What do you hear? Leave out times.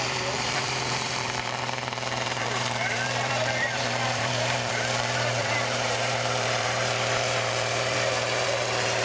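Case 1455 tractor's diesel engine running hard under load as it pulls a weight-transfer sled down the track, a steady drone whose pitch drifts only slightly. Voices of onlookers are heard under it.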